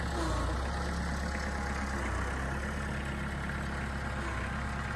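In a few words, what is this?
tractor engine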